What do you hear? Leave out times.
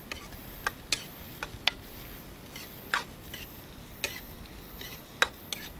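About a dozen sharp, irregular clicks and taps over a quiet background: a spoon knocking against a cooking pan while stirring tomato and red chilli.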